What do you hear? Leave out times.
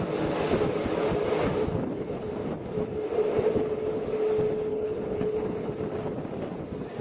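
Rhaetian Railway Bernina line train rolling on a curve, heard from the carriage.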